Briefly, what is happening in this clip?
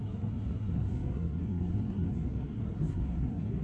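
Tractor engine running steadily under load while pulling a tillage implement across the field, a constant low rumble that holds the same pitch throughout.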